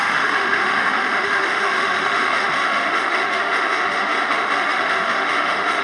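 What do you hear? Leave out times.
EMD 8-645 diesel engine sound from an ESU LokSound DCC decoder, played through the small speaker of a model locomotive. The engine idles steadily with no change in revs.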